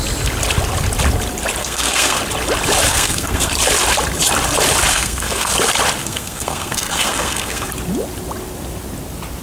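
A person in waders walking through shallow water, with irregular splashing and sloshing at each stride that dies down near the end.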